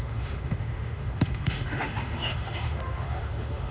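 A soccer ball kicked on artificial turf: two sharp thumps about a quarter second apart, about one and a half seconds in.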